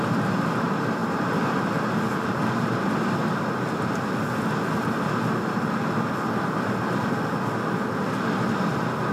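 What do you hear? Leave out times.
Steady road noise inside a moving car: tyres and engine running without a break.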